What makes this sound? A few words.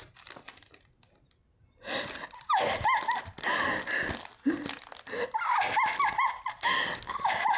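laughter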